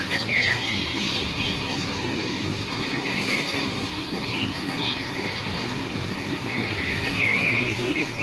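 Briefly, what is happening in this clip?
Several songbirds chirping and twittering on and off over a steady low background hum.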